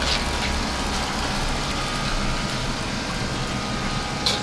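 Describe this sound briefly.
Steady rushing noise of a commercial kitchen's ventilation with a low hum underneath, and a few brief clinks of a metal ladle and dishes.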